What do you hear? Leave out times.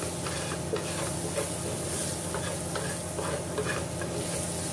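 Chopped onion sizzling in ghee in a frying pan while a wooden spatula stirs it: a steady sizzle broken by frequent short scrapes and taps of the spatula on the pan.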